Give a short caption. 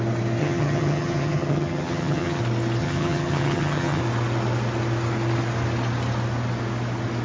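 Water hissing and rushing into freshly repaired Schedule 80 PVC chilled-water piping as a ball valve is slowly opened.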